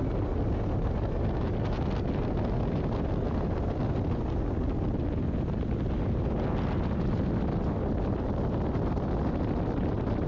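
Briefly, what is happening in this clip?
Steady wind rush on the microphone over a bass boat's outboard motor running at speed across the lake.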